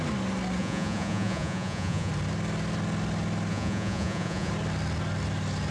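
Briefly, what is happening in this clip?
Diesel engine of a lifted Dodge Ram mega truck running hard at high revs under load, blowing black smoke from its stack.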